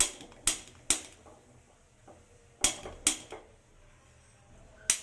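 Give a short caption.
Handheld piezo spark lighter clicking at a gas stove burner: about eight sharp snaps, some in quick pairs, each with a short ring.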